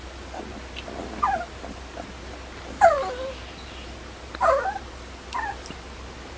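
Two-and-a-half-week-old puppy whimpering: four short cries, each falling in pitch, spread over a few seconds, the loudest about two and a half seconds in.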